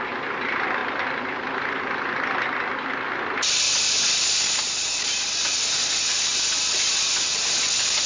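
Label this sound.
steam engine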